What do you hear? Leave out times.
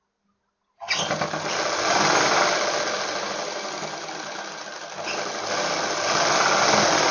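Sewing machine stitching fabric in runs.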